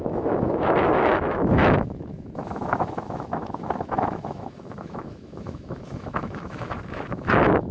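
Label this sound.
wind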